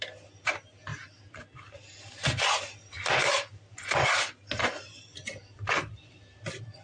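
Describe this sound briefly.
Kitchen knife slicing a kapia pepper on a wooden cutting board: irregular knocks of the blade on the wood. Clatter comes from the pepper pieces being dropped into a plastic food-processor bowl.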